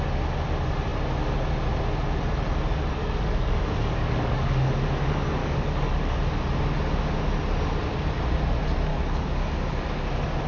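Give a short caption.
Heavy rotator tow truck's diesel engine running steadily.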